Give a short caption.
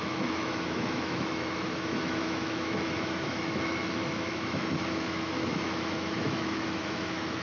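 Motor grader's diesel engine running steadily while the machine drives along, a constant drone with a steady hum under it.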